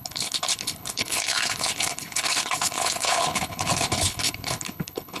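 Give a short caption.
A hockey card pack wrapper being torn open and crinkled.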